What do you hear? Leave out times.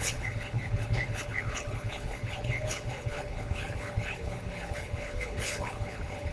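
Straight razor being honed on a 10,000-grit whetstone: the steel edge scrapes faintly across the stone in repeated back-and-forth strokes, with small ticks.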